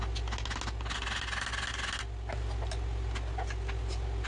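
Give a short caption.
A screwdriver being driven against a stuck A-arm bushing to beat it out: bursts of rapid knocking and scraping.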